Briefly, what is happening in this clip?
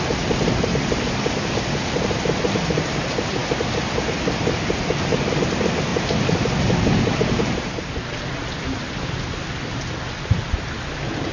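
Heavy downpour, a cloudburst, hammering onto flooded paving with a dense, steady hiss and splashing.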